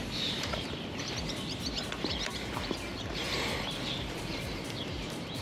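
Small birds chirping over a steady outdoor background hum, with a few sharp clicks a little past one and a half seconds in, one of them louder than the rest.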